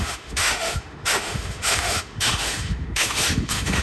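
Hand trowel scraping and turning wet concrete mix, in repeated short strokes about one every half second.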